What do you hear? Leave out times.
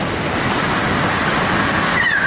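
Steady road traffic noise.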